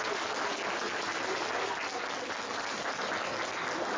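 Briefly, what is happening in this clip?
Audience applauding steadily.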